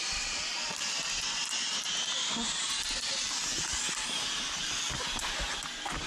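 Zipline trolley pulley running along a steel cable: a hissing whir that rises in pitch over the first few seconds, with scattered sharp clicks.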